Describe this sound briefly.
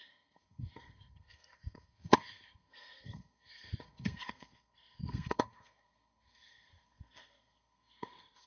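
Tennis rally on a hard court.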